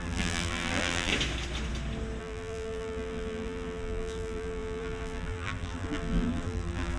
Maribor, Tezno, Ledina - scrapyard II
just curious how it sounds with another microphone
(SD702, AT BP4025)
Maribor, Slovenia, 28 May 2012, 13:45